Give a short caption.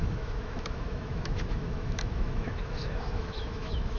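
Honeybees buzzing over an open hive, a steady hum.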